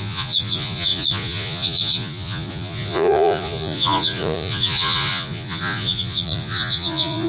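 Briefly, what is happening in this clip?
Domestic hens clucking now and then over a near-continuous chatter of rapid, high, falling chirps from small birds.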